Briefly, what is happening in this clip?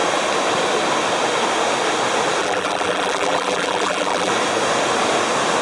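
A creek running over a small cascade waterfall: a steady, even rush of water.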